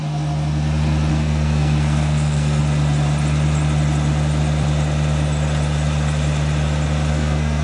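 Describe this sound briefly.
Small Kubota rice combine harvester running steadily on its tracks while it cuts and takes in standing rice, a constant engine note with the machinery working.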